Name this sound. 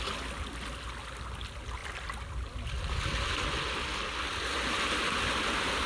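water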